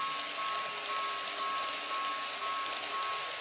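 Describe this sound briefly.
Model train of an EF81 locomotive and 14 series coaches running on sectional track.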